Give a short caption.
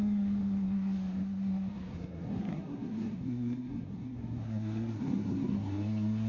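An off-road 4x4's engine running hard at high revs.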